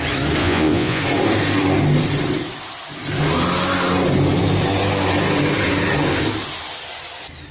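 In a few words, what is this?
electric drill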